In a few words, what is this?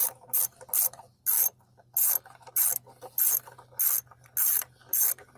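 ratchet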